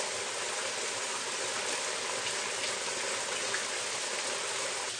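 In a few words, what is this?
rain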